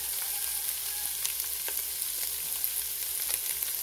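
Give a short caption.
Catfish pieces frying in oil in a pot over ginger, onion and chili: a steady sizzling hiss.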